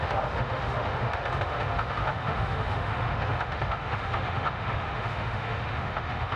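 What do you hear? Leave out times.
Steam locomotive hauling a train of coaches past.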